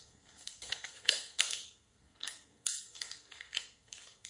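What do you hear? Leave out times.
An oiled spatula spreading a very wet, 100%-hydration focaccia dough over oiled parchment paper in a baking tray.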